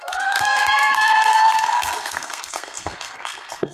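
Audience applauding, with several voices whooping in long held calls over the clapping for about two seconds; the clapping then thins out, and a single thump comes near the end.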